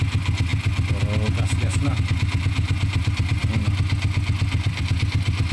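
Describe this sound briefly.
Vperman 150 motorcycle's air-cooled single-cylinder engine idling steadily with a fast, even beat. It is running after a top overhaul with a new piston kit and rings.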